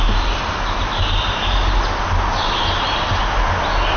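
Birds chirping outdoors: short calls repeating every second or so over a steady background hiss and a low, uneven rumble.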